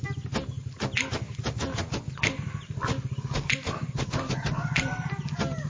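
Footsteps in rubber flip-flops slapping and clicking irregularly on dirt and wooden planks, over a steady low rumble on the microphone.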